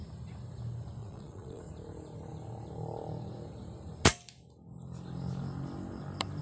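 An air rifle firing a single shot with a molded slug: one sharp crack about four seconds in, followed a couple of seconds later by a few light clicks.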